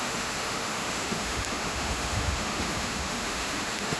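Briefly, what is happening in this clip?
Steady rush of a waterfall, with scattered sharp crackles from a wood fire.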